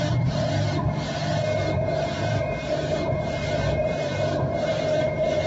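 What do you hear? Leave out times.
Label printer running while it prints on aluminium foil.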